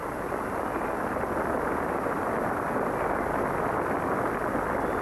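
A large crowd of spectators applauding, with dense, steady clapping that swells over the first second.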